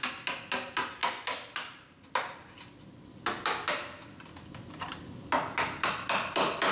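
Spot weld breaker being hammered into the seam of a car body panel, sharp metallic strikes about four half a second in runs with short pauses, knocking the spot welds loose to separate the panel.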